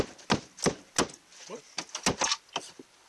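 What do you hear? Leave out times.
Hammer blows on the crumpled sheet-metal body of a crash-damaged Pontiac Grand Prix, knocking the bent panels back into shape.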